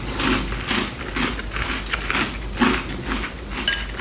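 Someone chewing a mouthful of crunchy Nutri-Grain cereal in milk: a steady run of short, crisp crunches, about three a second.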